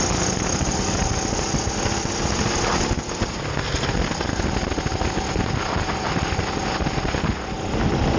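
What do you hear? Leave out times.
Hire kart engine running hard, heard from on board the kart.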